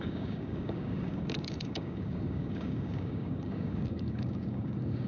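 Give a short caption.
Sharp snips of shears cutting up a live green crab for bait.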